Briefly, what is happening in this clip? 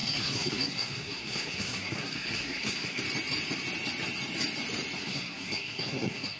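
MEMU electric passenger train running past on the rails.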